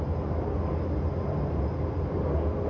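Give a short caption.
Cabin running noise of an MTR Metro-Cammell M-Train on the move in a tunnel: a steady, loud low rumble of the car running on the rails.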